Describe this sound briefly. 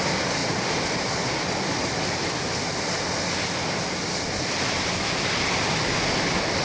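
Hurricane Isaac's eyewall winds and driving rain, a steady rushing noise that carries through the whole stretch.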